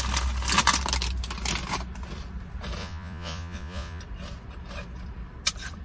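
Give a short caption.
Crisp chips being bitten and chewed close to the mouth.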